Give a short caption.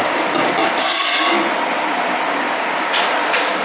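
Handling noise as one fixed-blade knife is put down and another picked up.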